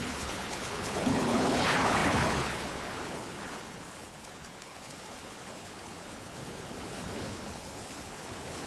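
Surf breaking and washing up a sandy beach: a wave surges about one and a half seconds in, then the wash settles into a steady hiss.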